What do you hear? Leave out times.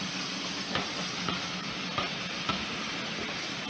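Steam-hauled passenger train rolling past, its coach wheels clicking over the rail joints over a steady hiss.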